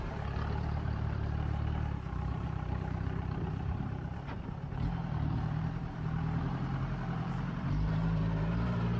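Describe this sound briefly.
Mahindra 4x4 jeep's diesel engine pulling up a steep rough track.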